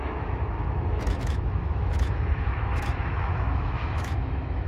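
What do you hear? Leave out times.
Canon EOS 700D DSLR shutter firing about a dozen times, in single shots and quick pairs, over the steady roar and low rumble of an airliner's jet engines on the runway.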